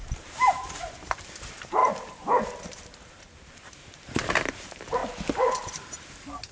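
German hunting terrier barking underground at a fox in a rock den, in short irregular bursts of barks that come up out of the rocks. A brief rustle is heard about halfway through.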